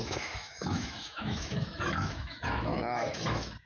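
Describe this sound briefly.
Pigs grunting in short, irregular grunts throughout.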